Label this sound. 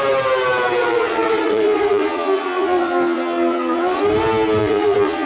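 siren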